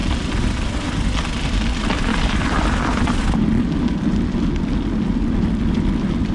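Bicycle tyres rolling over packed snow and ice with a steady hiss, under a low rumble of wind on the microphone and scattered small clicks and rattles. About halfway through the hiss turns duller.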